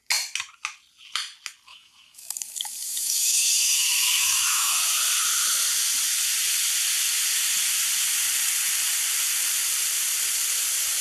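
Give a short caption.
A can of Coca-Cola Light clicks open.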